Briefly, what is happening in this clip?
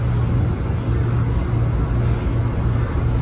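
Metro-North M3A electric railcar running along the track, heard from inside the passenger car: a steady, even low rumble.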